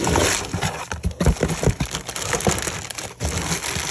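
Loose jewelry pieces and their plastic packaging being dumped out of a shipping box: crinkling and rustling, with scattered sharp clicks and clinks, the loudest about a second and a half to two seconds in.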